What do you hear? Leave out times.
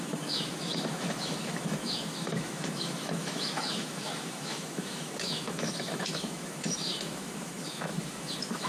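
Phillips screwdriver backing screws out of a 2003 Nissan Pathfinder's plastic door trim panel: scattered small clicks and taps of the tool on the screws and plastic, some sharper than others, with faint short high chirps in the background.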